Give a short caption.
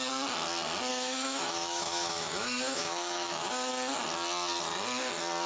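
Pneumatic carving hammer chiselling a stone block.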